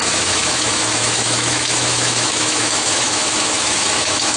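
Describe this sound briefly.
Heavy rain falling steadily, with a few sharp drips striking close by. A faint low hum runs underneath.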